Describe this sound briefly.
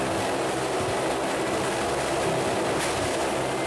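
Motorcycles circling inside a steel-mesh globe of death, their engines running hard in a loud, steady din.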